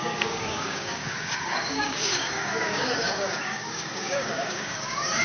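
Background voices of children and adults, quiet and without clear words, with a brief hiss about two seconds in.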